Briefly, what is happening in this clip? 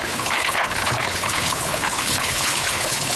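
Swimming-pool water trickling steadily.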